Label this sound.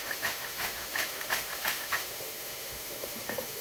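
spice grinder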